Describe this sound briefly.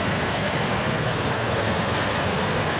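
Flash-flood torrent from a glacier burst, a surge of muddy water and debris rushing down a mountain river: a steady, unbroken rush of water.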